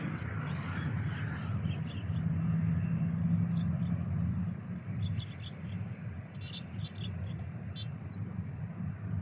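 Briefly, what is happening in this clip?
Distant airport noise.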